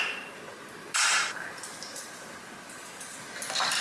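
Two sharp kissing smacks about a second apart as a woman kisses her blue-and-gold macaw's beak. Near the end, faint rustling and light clinks of a bird harness being handled.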